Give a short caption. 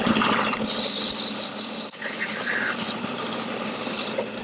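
Disassembled steel parts of an antique brace-wrench multi-tool being wiped with a cloth rag and set down, with irregular clinks and rubbing.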